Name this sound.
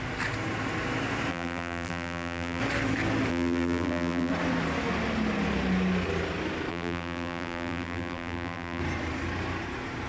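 metal parts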